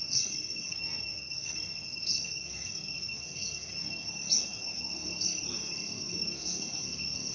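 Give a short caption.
Forest insects droning steadily in a high, even tone.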